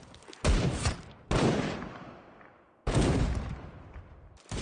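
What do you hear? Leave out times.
Gunfire: a run of separate shots with echoing tails.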